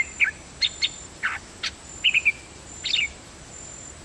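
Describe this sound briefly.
Small songbirds.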